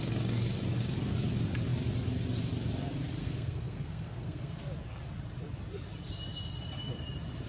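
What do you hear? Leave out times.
Steady outdoor background noise with a low hum and indistinct voices.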